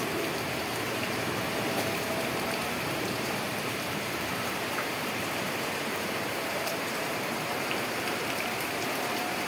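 Steady rain falling, an even hiss of drops on water and the surroundings.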